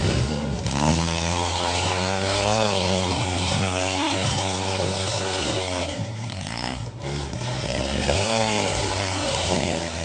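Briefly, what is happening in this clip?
Compact demolition derby cars' engines revving hard, the pitch repeatedly climbing and dropping as they accelerate and push against each other in the dirt.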